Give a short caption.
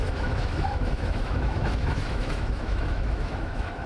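Inside an Esslingen GT4 articulated tram running on metre-gauge track.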